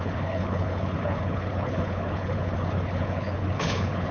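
Idling emergency-vehicle engine, a steady low hum and rumble, with one sharp knock near the end.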